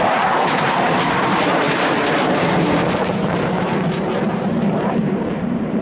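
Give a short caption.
A Panavia Tornado's twin RB199 turbofan engines make a loud, steady jet rumble as the aircraft turns past with its afterburners lit.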